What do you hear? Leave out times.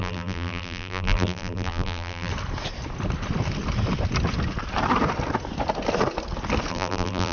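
YT Capra mountain bike ridden fast downhill over a rough trail: knobbly tyres rolling over dirt, leaves and loose stones, with frequent knocks and rattles as the bike takes bumps, and wind on the microphone.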